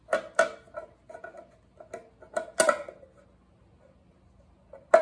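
Sheet-metal timing chain cover of a Triumph TR6 engine clinking and knocking against the engine front as it is worked into position by hand, fitted dry without its gasket. A string of sharp metallic knocks with a short ring, the loudest about three seconds in and near the end.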